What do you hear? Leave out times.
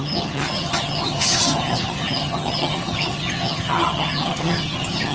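Chickens clucking.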